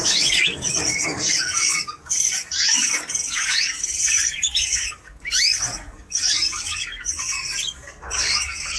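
Caged canaries singing and chirping: a dense stream of high, overlapping trills and quick rising chirps, with brief dips in between.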